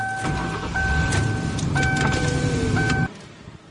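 Car engine starting and running in the cabin, with a warning chime sounding over it as a held tone that breaks briefly about once a second. Both cut off abruptly a little over three seconds in.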